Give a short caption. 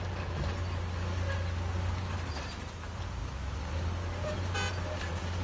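Diesel engine of a crawler bulldozer at work, running steadily with a low drone.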